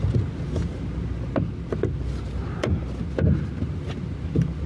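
A few sharp clicks and taps, irregularly spaced, from plastic interior trim on a car's rear parcel shelf being handled by hand, over a steady low hum.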